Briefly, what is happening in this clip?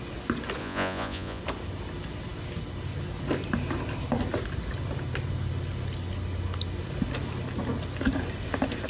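Soft, scattered clicks and squishes of cheesy ziti pasta mixture being tipped and scraped out of a plastic container into a glass baking dish.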